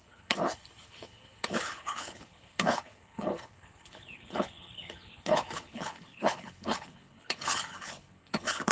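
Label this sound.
stirring spatula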